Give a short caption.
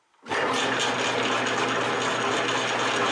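1940 Sheldon 11-inch metal lathe switched on and running, its motor and gear train turning through the quick-change gearbox set at its slowest feed.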